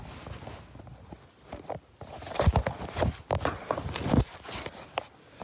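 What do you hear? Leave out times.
Handling noise and paper rustling.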